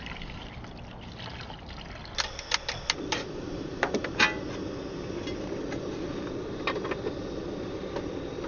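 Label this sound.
pouring liquid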